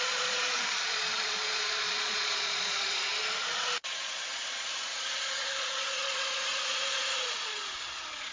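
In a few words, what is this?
power tool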